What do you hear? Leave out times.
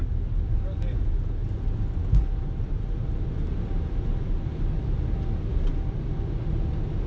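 Boeing 777F take-off roll heard from the flight deck: twin GE90 engines at take-off thrust and the wheels on the runway give a heavy, steady low rumble, with a faint steady whine over it.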